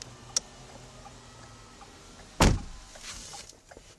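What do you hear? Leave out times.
Ford Explorer's 3.5 L V6 idling with a low steady hum.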